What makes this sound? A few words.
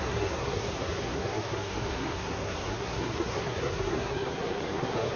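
waterfall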